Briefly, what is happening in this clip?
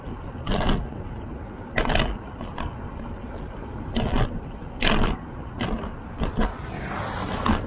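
Ride noise from an e-bike on a cracked asphalt path, picked up by a camera mounted on the bike: a steady low rumble of wind and tyres.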